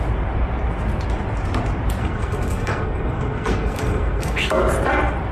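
Light taps and knocks as a feather wand toy and a cat's paws strike a wooden cat-tree shelf, with two louder short sounds about four and a half seconds in.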